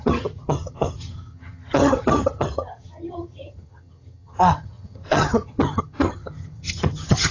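A man coughing in short fits, four bouts with pained vocal sounds between them, over a steady low hum.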